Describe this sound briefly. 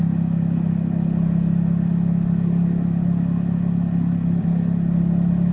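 Yamaha XSR155's single-cylinder engine pulling away from low speed.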